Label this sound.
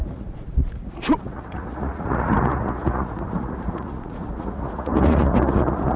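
wind noise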